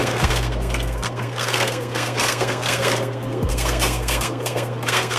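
Plastic Gatorade bottles clattering and knocking as they are loaded by hand into a soda vending machine's column, with a steady low hum underneath.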